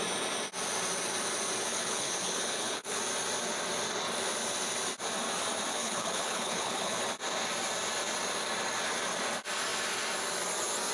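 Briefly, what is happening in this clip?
Handheld gas blowtorch burning with a steady hiss as it heats a thin spring-steel rod red-hot for bending.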